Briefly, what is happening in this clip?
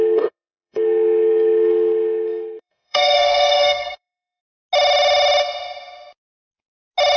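Telephone call ringing out.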